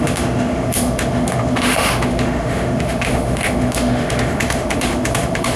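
Light clicking of a small screwdriver turning screws down into the housing of a Syrp Genie II Linear motor unit, a quick run of small ticks with two sharper clicks about a half and one and a half seconds in. A faint steady hum sits underneath.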